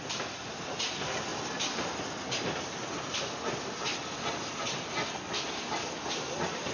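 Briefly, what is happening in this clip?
GWR Collett 0-6-0 goods engine No. 3205 passing close by, steam hissing with a steady rhythm of sharp clicks.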